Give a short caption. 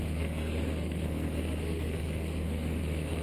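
Light single-engine propeller plane's piston engine and propeller droning steadily in flight, heard from inside the cockpit.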